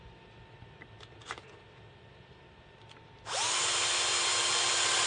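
Cordless drill starting up about three and a half seconds in and running steadily at full speed, with a high whine. It is used to drill out the too-tight hole in a 3D-printed plastic knife handle. Before it starts there are only a few faint clicks.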